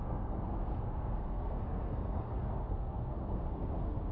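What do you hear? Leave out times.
Car driving on rain-wet city streets: steady road and tyre noise with a deep rumble and the hiss of wet tyres.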